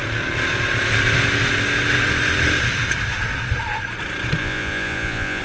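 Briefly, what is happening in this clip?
Sodi RX7 kart engine running hard on the track, its pitch rising and falling again several times as it revs up and drops back.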